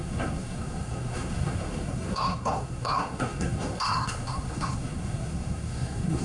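Stage furniture being set down in the dark during a scene change: three sharp knocks with a short ring, about two seconds in and over the following two seconds, over a steady low room hum.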